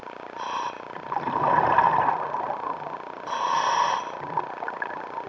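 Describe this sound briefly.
Scuba diver breathing through a regulator.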